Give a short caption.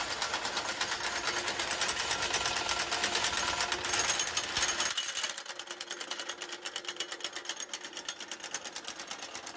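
Heavy impact wrench hammering on excavator track shoe bolts in rapid runs.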